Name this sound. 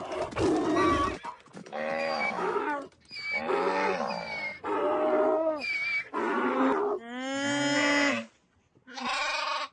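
animal calls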